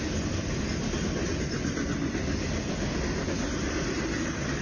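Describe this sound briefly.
Freight train of boxcars passing close by: a loud, steady noise of the cars rolling along the track.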